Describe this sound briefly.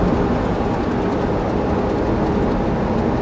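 A small motor humming at one steady pitch over a hiss, with a fainter higher tone above the hum.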